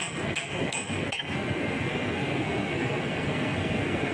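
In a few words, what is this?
hammer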